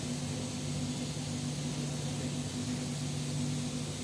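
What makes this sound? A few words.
compressed air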